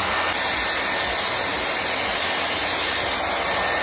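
Dyson Airwrap hair styler blowing air through the hair: a steady rushing hiss of its fan and airflow, which turns slightly brighter about half a second in.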